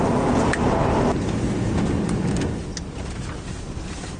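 Road and engine noise inside the cabin of a moving car, with a single sharp click about a second in. The noise drops to a quieter rumble about three seconds in.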